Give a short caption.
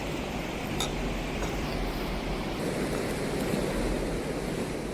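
Steady rushing of a river in flood, its fast, swollen water running as an even roar.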